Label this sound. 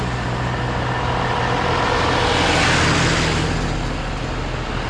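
tractor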